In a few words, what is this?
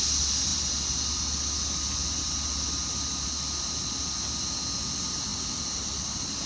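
train air hiss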